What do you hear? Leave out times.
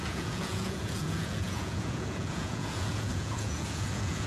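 Norfolk Southern coal hopper cars rolling past: a steady rumble of steel wheels on rail.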